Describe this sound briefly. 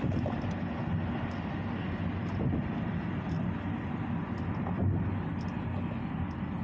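Steady road and wind noise of a car driving at highway speed, heard from inside the car.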